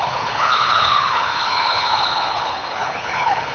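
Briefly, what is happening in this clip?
Gymnasium ambience during a volleyball match: spectators and players chattering in a large echoing hall, with short high sneaker squeaks on the hardwood court and a volleyball being bounced.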